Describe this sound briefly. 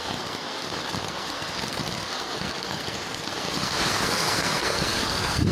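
Black Cat Afterglow low-noise firework fountain hissing steadily as it sprays sparks, with no whistles or bangs.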